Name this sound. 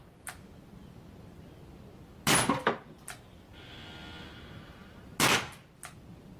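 air pistol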